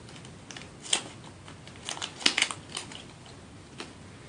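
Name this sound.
plastic packaging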